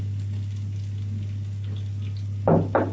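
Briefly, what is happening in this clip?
Tomato-paste sauce sizzling faintly in a pan on a gas stove, with a steady low hum underneath.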